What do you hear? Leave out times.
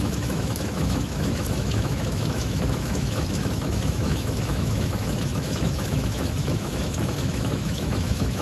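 Steady rain falling: an even hiss with many small drop ticks.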